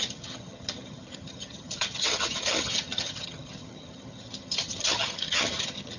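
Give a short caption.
Hands sorting Panini Donruss Optic baseball cards and setting them onto stacks on a table.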